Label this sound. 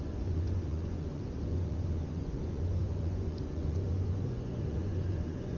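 rumble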